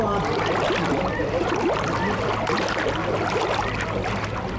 berlin: greenwichpromenade - the city, the country & me: children feeding ducks and swans
the city, the country & me: march 19, 2011